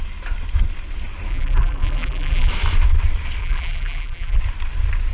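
Wind buffeting the GoPro's microphone as a mountain bike rides down a dirt trail: a steady low rumble, with tyres rolling over dirt and a few knocks from bumps.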